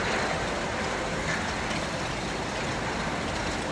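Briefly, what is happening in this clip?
Airbus A321 jet airliner on final approach.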